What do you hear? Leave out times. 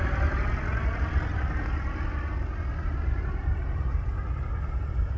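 Cessna 172N's four-cylinder Lycoming piston engine and propeller droning as the plane flies overhead.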